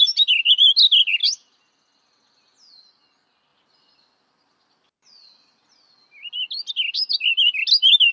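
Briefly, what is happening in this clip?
Warbling vireo singing.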